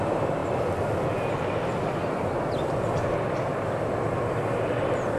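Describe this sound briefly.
Steady outdoor background rumble, with a few short, high chirps from small birds scattered through it.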